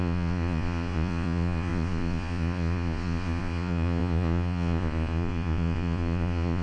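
BMW S1000RR sport bike at steady highway speed, heard through a helmet microphone: a constant low rush of wind and engine at cruise, with no change in pace.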